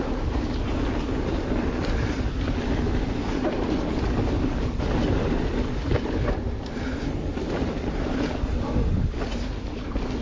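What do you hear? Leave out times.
Mountain bike ridden on dirt, heard from a bike- or rider-mounted action camera: steady tyre rumble with constant small rattles and knocks from the bike, and wind on the microphone.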